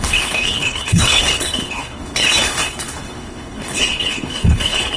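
Baby activity-gym toys jingling and rattling in short bursts as a baby kicks on the play mat, with rustling of the mat and two soft thumps of feet landing, about a second in and near the end.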